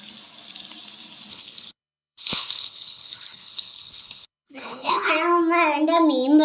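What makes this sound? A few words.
frying fish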